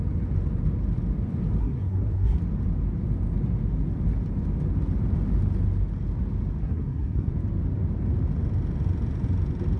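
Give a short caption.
Airbus A320 jet engines and rushing air heard inside the cabin during takeoff and initial climb: a loud, steady, deep rumble with a rushing hiss over it.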